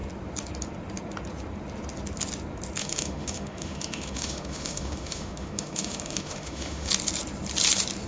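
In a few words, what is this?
plastic tape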